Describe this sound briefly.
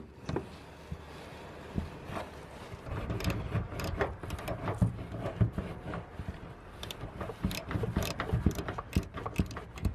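Socket wrench clicking in irregular runs as it works the shark-fin antenna's mounting nut loose from inside the roof, over rustling and knocking from a hand working above the pulled-down headliner.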